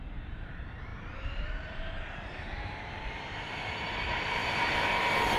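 ARRMA Kraton 6S RC monster truck with a Leopard 4082 2000 kV brushless motor at full throttle: the motor and drivetrain whine rises in pitch and grows louder as it approaches, then drops in pitch as it passes close by near the end.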